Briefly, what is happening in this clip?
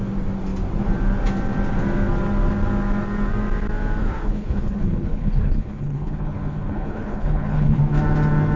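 Suzuki Swift race car's four-cylinder engine at racing speed, heard from inside the cabin. It runs hard at a steady pitch.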